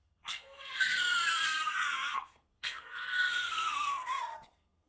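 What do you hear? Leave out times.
A cat caterwauling in a long run of drawn-out, wavering yowls, one after another, as it faces off with a Chihuahua.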